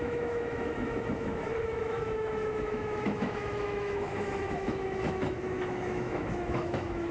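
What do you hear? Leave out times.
Kintetsu 2800 series electric train heard from inside motor car Mo 2852: the traction motor whine falls steadily in pitch as the train slows. The wheels clack over rail joints now and then.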